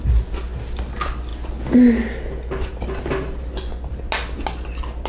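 Spoons and forks clinking and scraping against plates and bowls at a meal table, with three sharp clinks of a spoon against a bowl near the end.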